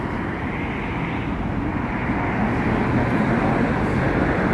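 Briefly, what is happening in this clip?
Outdoor vehicle and traffic noise.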